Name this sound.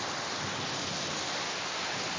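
rain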